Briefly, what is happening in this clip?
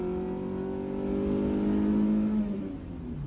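Honda Prelude's swapped G23 four-cylinder engine heard from inside the cabin, pulling up through the gears.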